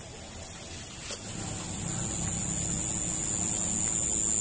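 An engine running in the distance, growing steadily louder, over a steady high-pitched whine.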